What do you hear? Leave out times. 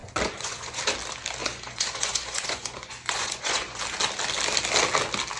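Plastic packaging crinkling and rustling in irregular crackles as hands handle poly mailer bags and pull at a small clear plastic bag.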